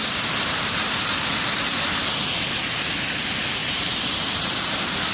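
Small waterfall cascading down over rocks: a steady, unbroken rush of falling and splashing water.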